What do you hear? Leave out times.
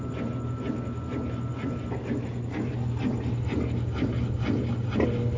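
Electrolux top-loading washing machine spinning its basket of wet bed sheets.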